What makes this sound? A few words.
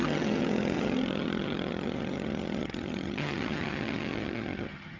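scooter engine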